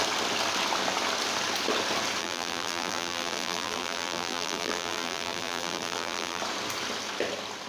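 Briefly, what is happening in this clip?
Sliced potatoes deep-frying in hot cooking oil: a steady, dense sizzle that slowly grows quieter, with a few faint clicks.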